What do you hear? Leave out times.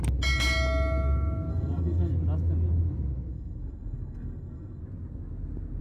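Car travelling on the road, heard from inside: a steady low engine and road rumble.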